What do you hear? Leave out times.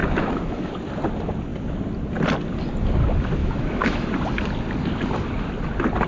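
Strong wind buffeting the microphone.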